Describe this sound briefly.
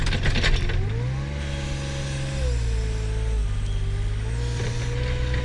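Mustang compact wheel loader's engine running under work, its pitch rising and falling as the bucket is loaded and raised.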